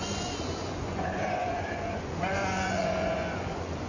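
Sheep in a large flock bleating: three calls, the last one, starting a little past halfway, the longest and loudest. A steady low background noise runs beneath.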